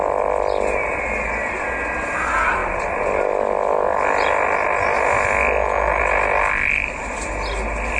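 Yaesu portable transceiver's speaker in USB on the 6-metre band, hissing and buzzing with interference (QRM) as the dial is tuned, with whistling tones that slide in pitch and swells every second or two.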